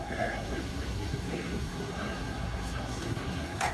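Background chatter of people talking over a steady low rumble of city traffic, with one sharp clack just before the end.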